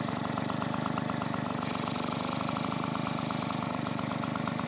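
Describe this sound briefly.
Early-1950s Jacobsen Lawn Queen reel mower's small two-stroke engine, run on a 16:1 oil premix, running steadily with a rapid even beat on its first start after sitting unused.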